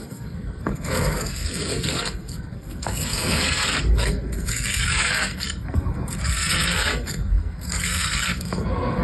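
A small knife blade slicing through a moulded block of kinetic sand. Each cut makes a grainy, crunchy scraping hiss, about six cuts roughly a second apart.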